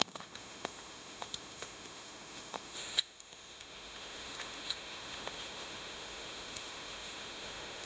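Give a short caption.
Light pattering and crackling of wet snow and drips falling on dry leaves, a steady hiss scattered with small ticks. Now and then it is louder, with the rustle of cord and tarp being handled.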